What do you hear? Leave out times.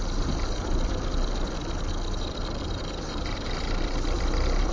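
Car engine and road noise heard from inside the cabin while driving, a steady low rumble.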